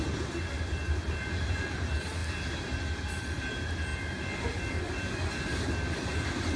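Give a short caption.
Loaded BNSF coal train's cars rolling past at close range: a steady heavy rumble, with the wheels clicking over the rail joints.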